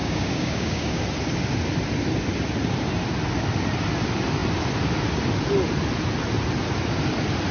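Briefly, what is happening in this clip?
Cold lahar: a mudflow of thick, muddy water carrying stones, rushing steadily down the river channel.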